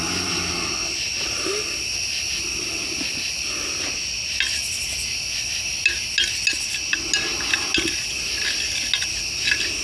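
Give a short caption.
A steady high-pitched trill.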